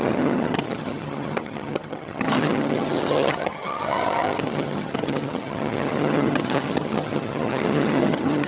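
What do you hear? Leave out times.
Aerial fireworks display: a steady run of bangs and crackling.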